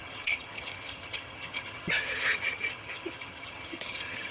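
A cat batting at a pocket watch and its metal chain on a bedsheet: scattered small clicks and clinks, with one sharp click about half a second in and a brief breathy rush of noise around two seconds in.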